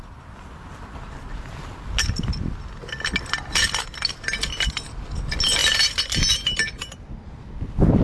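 Metal tube sections of a motorcycle jack clinking and clanking against each other as they are tipped out of their bag, in three short bursts of rattling with a brief metallic ring. Near the end, wind buffets the microphone with a loud low rumble.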